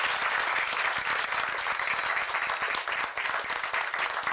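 Audience applauding: dense, steady hand clapping from a roomful of people.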